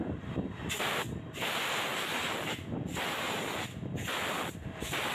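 A CNC lathe's low running hum, then from about half a second in, five bursts of loud spraying hiss with short gaps between them.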